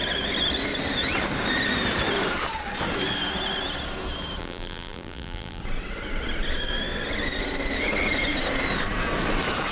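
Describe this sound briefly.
Electric motor whine from a stock Sur-Ron electric dirt bike and a CYC X1 Pro Gen 4 mid-drive e-bike motor under acceleration. The high whine rises and falls in pitch with speed.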